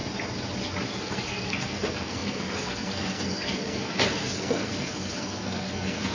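Fish frying in oil in a pan on an induction cooktop: a steady sizzle, with one sharp click about four seconds in.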